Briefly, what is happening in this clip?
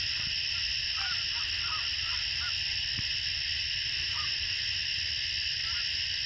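A distant flock of birds calling in flight.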